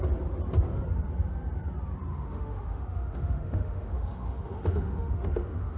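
Several emergency-vehicle sirens wailing at once, their pitches slowly rising and falling and overlapping, over a steady low rumble, with a few sharp cracks.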